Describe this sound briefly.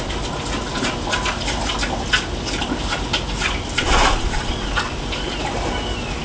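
A pig and another animal eating from metal bowls.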